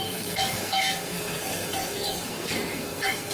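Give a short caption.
Tomato and spice masala sizzling in hot oil in a steel pressure cooker.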